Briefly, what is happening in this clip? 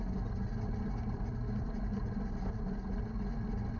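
On-board sound of a junior sprint car's engine running steadily at low speed.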